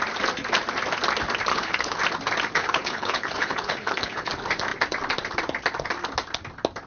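Audience applauding: dense clapping from many hands that thins out and fades near the end.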